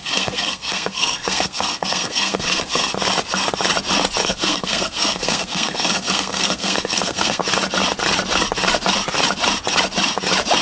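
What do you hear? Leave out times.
Bow drill in use.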